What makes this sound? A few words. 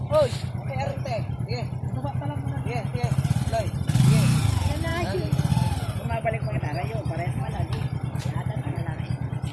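motorcycle engine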